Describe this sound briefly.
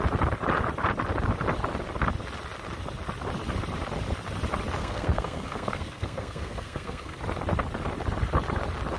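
Wind buffeting the phone's microphone over the steady rushing wash of heavy surf.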